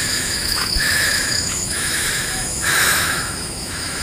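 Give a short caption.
A faint chorus of insects chirring: several steady high-pitched tones.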